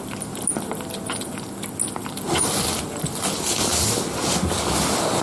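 A kitten crunching and chewing dry cat food from a bowl: faint rapid little clicks, with two sharper crunches in the first half.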